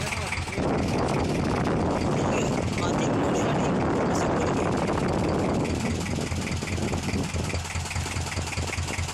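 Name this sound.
boat engine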